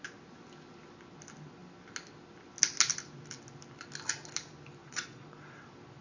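King crab leg shell cracking and snapping as it is broken apart by hand: a run of sharp clicks and cracks, loudest in a cluster about three seconds in.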